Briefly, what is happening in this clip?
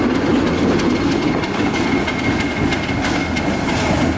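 Two ALCO S2 diesel switcher locomotives running past at close range.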